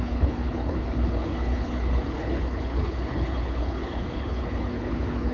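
Running sound inside a JR East E233 series 5000 electric train car (set F53) in motion: a steady low rumble of wheels on rail, with a faint hum that fades for a few seconds midway and comes back.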